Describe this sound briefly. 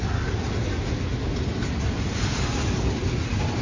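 Norfolk Southern freight train rolling past: a steady low rumble of cars on the rails, with scattered clicks of wheels over the track.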